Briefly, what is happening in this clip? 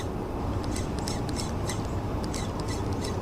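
Small spinning reel being cranked in short bursts as a micro jig is worked back, giving a rapid, irregular clicking.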